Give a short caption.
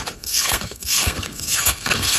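Trading cards and a pack wrapper being handled up close: irregular soft rustles, scrapes and small clicks of cardstock and wrapper.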